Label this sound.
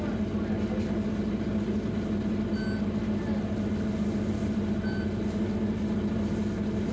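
bus engine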